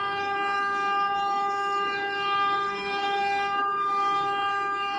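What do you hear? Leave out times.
CNC router spindle running at speed: a steady high-pitched whine held throughout, over a rough hiss.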